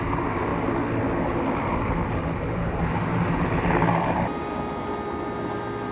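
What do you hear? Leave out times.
Mil Mi-17 helicopter's twin turboshaft engines and main rotor running at takeoff power as it lifts off and climbs, a steady hum under the noise, broken by cuts between camera positions.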